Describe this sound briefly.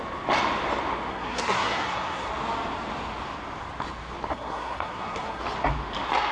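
Ice hockey play heard from the goal: a steady scraping of skate blades on the ice, broken by many sharp clacks of sticks and puck.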